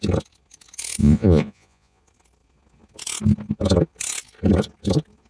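Small metal lock parts being handled: tweezers and steel pins clicking and rattling against a Eurospec MPX6 euro cylinder as it is taken apart, in short irregular bursts with pauses between.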